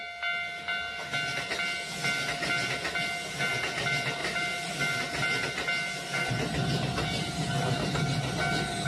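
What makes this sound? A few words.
level crossing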